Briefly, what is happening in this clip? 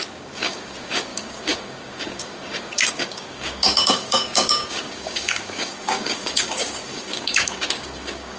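Someone eating close to the microphone, chewing and crunching food, with scattered light clicks of chopsticks against bowls and a plate.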